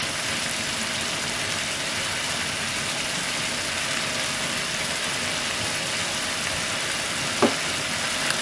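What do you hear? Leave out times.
Kakiage fritters simmering in mentsuyu broth with beaten egg in a frying pan.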